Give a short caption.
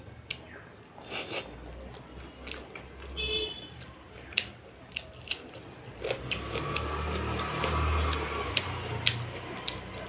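Close-up eating sounds: chewing a mouthful, and a hand mixing rice and dal on a metal plate, wet squishing with scattered small clicks.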